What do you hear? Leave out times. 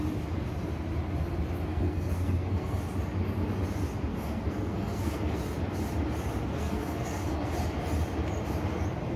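MTR M-Train running on the Kwun Tong Line, heard from inside the car: a steady rumble of wheels on rail and running gear.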